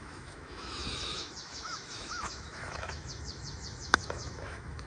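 A putter strikes a golf ball once with a sharp click about four seconds in. Birds call throughout: a rapid high trill of about eight notes a second, and two short chirps.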